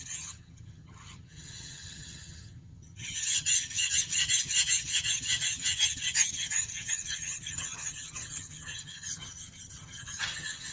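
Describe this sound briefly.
Kitchen knife blade being sharpened on a whetstone: quick, steady back-and-forth strokes of steel on stone making a rhythmic scraping rasp.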